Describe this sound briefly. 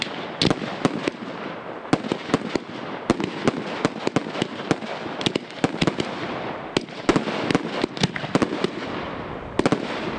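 Fireworks display.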